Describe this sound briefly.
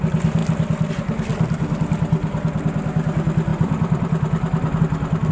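Engine of a small motorised outrigger boat (bangka) running steadily under way, with a fast, even chug.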